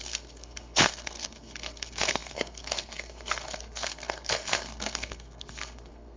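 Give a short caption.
Foil trading-card pack wrapper being torn open and crumpled in the hands: a run of sharp crinkling crackles.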